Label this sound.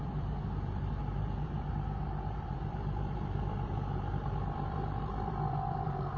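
combine harvester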